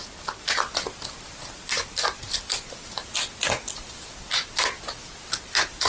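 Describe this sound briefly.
A deck of tarot cards being shuffled by hand.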